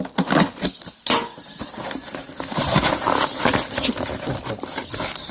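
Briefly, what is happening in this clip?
Cardboard boxes and packaging handled and opened by hand: irregular knocks and scrapes.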